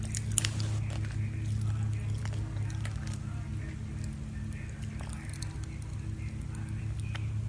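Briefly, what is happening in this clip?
Pop Rocks candy being chewed in the mouth: faint, irregular crackling pops and chewing.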